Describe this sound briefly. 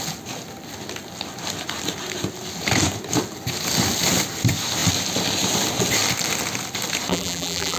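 Packaging handled by hand: a woven plastic sack and a taped cardboard box crinkling and rustling.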